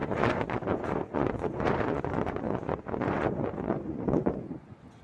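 Wind buffeting the phone's microphone in loud, uneven gusts, easing near the end.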